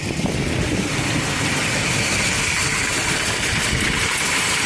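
2000 Chevy Silverado 1500's V6 engine idling steadily with the fuel pump fuse pulled, running only on the gas left in the pressurised fuel line.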